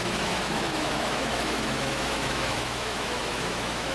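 Water of a tiered carved-stone fountain falling and splashing steadily into its basin and pool, a continuous rushing hiss that dips slightly about two and a half seconds in.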